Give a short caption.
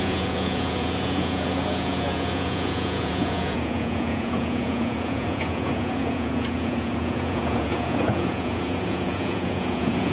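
Excavators' diesel engines running steadily under load, a continuous low mechanical drone.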